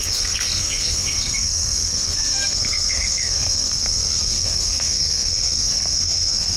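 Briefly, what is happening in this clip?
A steady, high-pitched insect chorus, with birds giving short, downward-slurred chirps now and then, in small groups of two or three.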